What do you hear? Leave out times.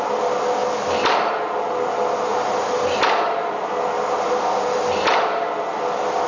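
Impact hammer driving an open-ended steel pipe pile.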